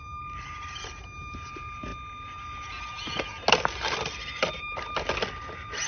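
Radio-controlled scale rock crawler on rocks: its electric drive gives a steady high whine, and plastic chassis and tyres clatter and knock on the stones about three and a half seconds in as it tips over. A short, harsher burst of noise comes near the end.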